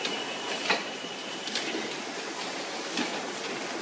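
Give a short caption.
Automatic rotary blister sealing machine running: a steady mechanical clatter full of small clicks.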